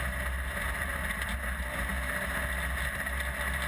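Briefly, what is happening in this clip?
Polaris side-by-side rally car's engine running hard at speed, heard from an in-car camera, its note rising and falling with the throttle over a steady loud roar.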